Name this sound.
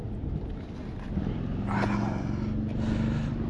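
engine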